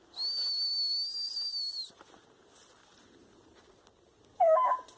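One long, steady high whistle by a person, lasting about two seconds, then near the end a short call, over faint rustling of brush.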